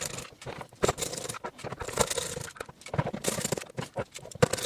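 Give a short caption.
Screwdriver turning screws out of a DJI FPV remote controller's plastic shell: a scattered run of scratchy rubbing noises and small clicks as the tool and hands work against the plastic and rubber grip flaps.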